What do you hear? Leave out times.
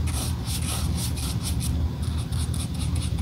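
A small flat brush stroking and dabbing filler or paint into the creased leather of a sneaker toe.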